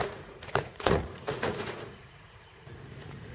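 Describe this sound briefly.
Caster board on a plywood quarter pipe: wheels rolling and rattling on the wood.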